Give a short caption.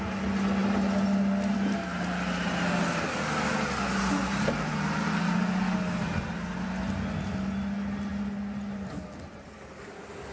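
Komatsu WA470 wheel loader's diesel engine working while it pushes snow.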